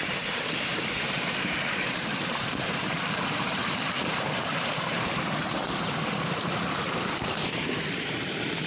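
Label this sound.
creek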